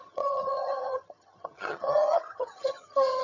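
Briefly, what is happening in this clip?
A man laughing helplessly in a high-pitched wail.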